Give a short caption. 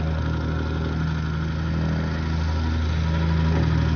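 Petrol vibrating plate compactor running steadily, its engine droning as the plate compacts a freshly laid lean-mix base.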